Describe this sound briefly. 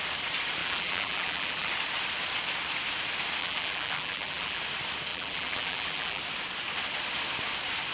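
Hail mixed with heavy rain pelting down on a paved road and grass: a loud, steady hiss of countless small impacts that does not let up.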